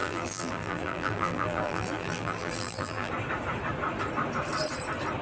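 Bangles jingling in short bursts several times as the wearer's hands move, the loudest about two and a half and four and a half seconds in.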